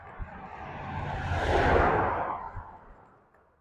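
A vehicle passing close by: road noise swells to a peak about two seconds in, then fades away.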